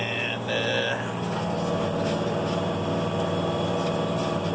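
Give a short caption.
Case 4890 tractor's diesel engine running steadily under load, pulling a disk chisel plow, heard from inside the cab.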